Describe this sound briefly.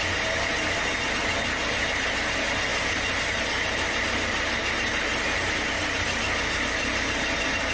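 Sawmill machinery running steadily: an engine's drone with a steady high whine over it.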